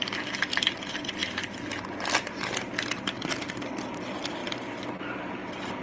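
Wrapping paper crinkling and rustling as hands rummage through a cardboard box, with many small irregular crackles.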